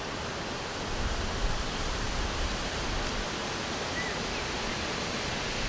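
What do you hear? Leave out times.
Steady outdoor hiss of wind.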